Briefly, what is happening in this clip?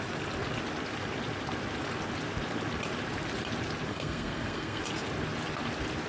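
Mutton frying in mustard oil with spice pastes and powders in a kadai over a high gas flame: a steady sizzle with scattered sharp crackles.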